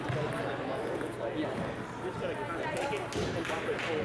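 Indistinct voices in a gymnasium, with a few sharp ball-bounce knocks, the loudest about a third of a second in and two more near the end.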